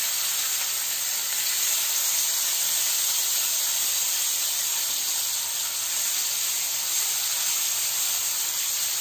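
Masala-coated small chelwa fish sizzling steadily in hot mustard oil on a flat tawa as they are spread onto it.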